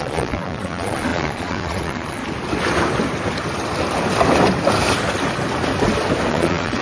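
Sea waves washing and splashing against breakwater rocks, with wind blowing across the microphone; the wash swells louder a few times.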